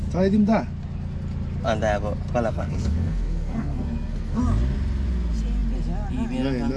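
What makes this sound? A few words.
car engine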